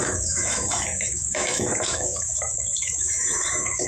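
Meat simmering and bubbling in its juices and fat in a metal pot while a wooden spoon stirs it, with a sharp click about one and a half seconds in.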